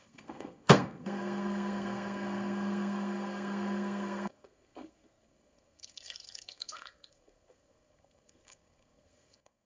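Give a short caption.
Two clicks.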